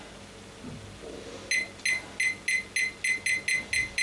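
ETI ChefAlarm probe thermometer beeping, starting about one and a half seconds in: a quick run of short, high, identical beeps, about four a second. Each beep marks one step of the high-temperature alarm setting as its down button lowers it.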